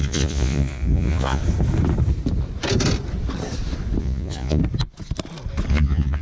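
Wind buffeting the microphone in a low rumble, with clothing rustling and scattered knocks and bumps as someone moves along a small boat's deck, handling its fittings.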